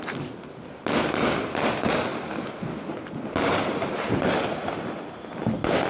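Diwali fireworks going off: loud sharp bangs coming in clusters every second or two, each trailing off in an echo, with smaller pops in between.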